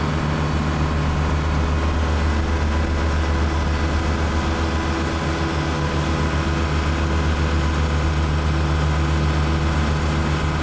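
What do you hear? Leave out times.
Kubota L1-452 tractor's diesel engine running at a steady speed on board while driving a Trimax Pro-Cut S4 mower cutting grass: a constant low hum that does not change.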